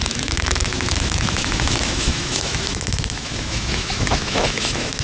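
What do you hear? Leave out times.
Fox Aruru folding knife carving a notch into a wooden stake: several bursts of rapid, crackling scrapes as the blade bites into and shaves the wood.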